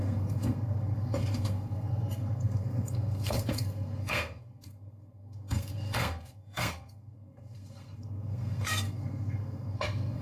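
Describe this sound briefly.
A knife chopping through cooked chicken on a chopping board.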